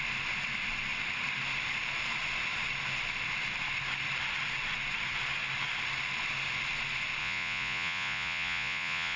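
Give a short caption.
Porsche Carrera S driven at speed, heard from a camera on its front hood: a steady rush of wind over the microphone.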